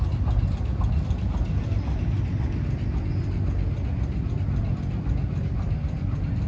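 Antique tractor engines idling: a steady low engine sound with faint ticking.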